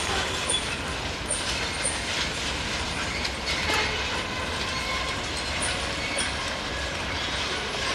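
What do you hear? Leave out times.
A freight train of two diesel locomotives and a string of cars moving slowly through a rail yard. The wheels click over rail joints and give short high squeals, over a steady low rumble.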